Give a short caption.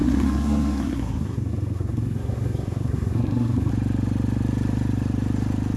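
250cc Jinling ATV's single-cylinder engine running steadily under way.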